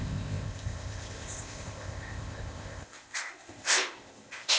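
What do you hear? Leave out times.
Low, steady rumble of a vehicle's engine and road noise while riding along a road.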